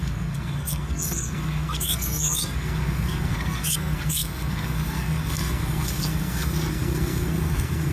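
Baby long-tailed macaques squealing: several short, high, wavering squeaks in the first half, the loudest a little over one and a half seconds in and twice around three and a half seconds in, over a steady low background hum.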